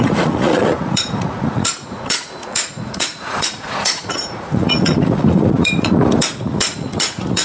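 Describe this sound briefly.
Repeated sharp metal knocks of a pipe being driven against a new driveshaft centre bearing to seat it on a Holden VE Commodore tailshaft.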